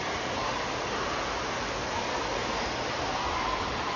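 Steady rush of running water in an echoing indoor water-park hall, with faint distant voices of children over it.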